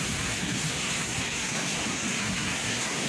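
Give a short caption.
Steady hiss of rain falling on a garden koi pond whose fountain is splashing.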